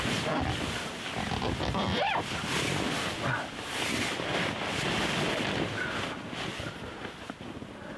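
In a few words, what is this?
sleeping bag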